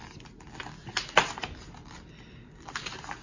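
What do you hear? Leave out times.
Hands handling a hardcover picture book, opening its fold-out paper envelope and turning a page: a run of small paper clicks and taps.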